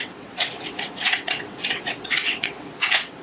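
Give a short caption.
Steel parts of a disassembled CZ 52 pistol's slide assembly being worked by hand, giving a quick irregular series of sharp metallic clicks and clinks.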